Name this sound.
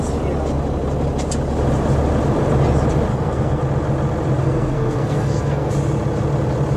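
bus engine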